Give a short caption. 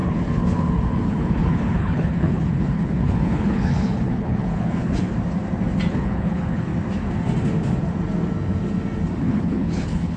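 Tatra T4D tram running, heard from inside the car.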